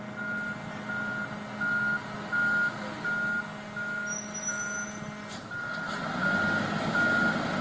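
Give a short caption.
A heavy boatyard machine's reversing alarm beeping steadily at one pitch.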